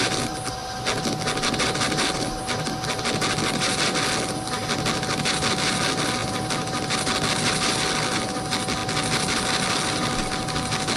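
Glitching audio-effects processing: a dense crackling hiss with one steady tone held through it, an effect chain gone wrong that needs resetting.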